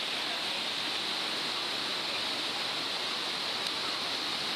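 Niagara River rapids rushing: a loud, steady wash of white water with no let-up.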